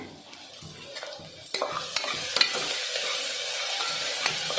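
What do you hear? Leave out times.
Sliced onions frying in oil in a metal pressure cooker, salted and browning, stirred and scraped with a metal spatula.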